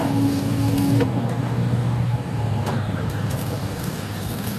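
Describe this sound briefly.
Electric arc welding on a steel truck axle housing: a steady crackling hiss over a low hum.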